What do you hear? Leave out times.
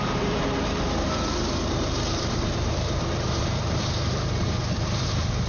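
CSX freight train passing close by: a steady low diesel-locomotive hum under the continuous rumble and rush of open-top freight cars rolling over the rails.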